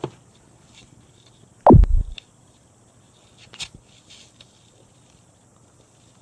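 Camera-handling noise as a cat bites and paws at the dangling camera strap: one loud dull thump about one and a half seconds in, with a few faint clicks and rustles either side.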